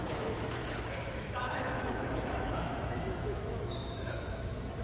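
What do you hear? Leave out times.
Badminton rackets striking a shuttlecock: sharp cracks at irregular intervals, echoing in a large hall, with people's voices around them.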